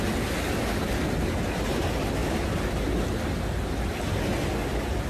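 Rough sea surf breaking and washing against the concrete tetrapods of a breakwater: a steady rush of water.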